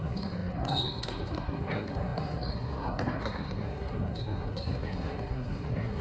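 Table tennis rally: the celluloid ball clicking off the paddles and the table again and again, at an uneven pace. Short high squeaks, from sneakers on the hardwood gym floor, come in between.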